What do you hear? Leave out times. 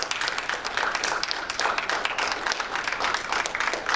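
Audience applauding.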